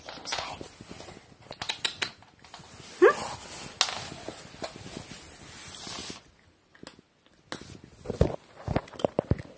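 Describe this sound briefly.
A Maine Coon cat moving about on the floor, with scattered clicks, rustling and one short rising creak.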